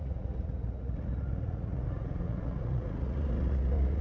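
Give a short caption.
Hero Xpulse 200 motorcycle's single-cylinder engine running on the move.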